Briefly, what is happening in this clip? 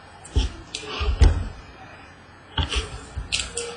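Baseball trading cards being handled and set down on a desk: a series of taps and knocks with light card clicks.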